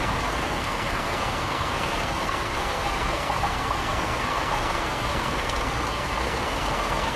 Berlin, Görlitzer Park - little artificial creek at bridge
little artificial creek in Görlitzer Park Berlin, near small bridge